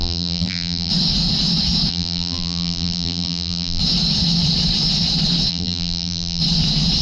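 Steady chorus of insects, a continuous high-pitched buzz that does not let up, over a faint low rumble.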